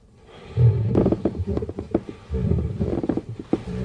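A low, guttural growling rumble laced with crackling clicks, like a monster's croak. It starts about a second in and comes in two stretches with a short break between.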